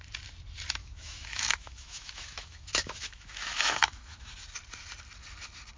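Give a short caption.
Stiff birch bark being handled and worked: scraping and crackling as a knife point works the bark sheet and as the bark is folded and rolled into a tube.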